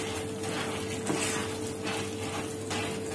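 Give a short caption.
A spoon stirring fried boondi through sugar syrup in a nonstick kadhai.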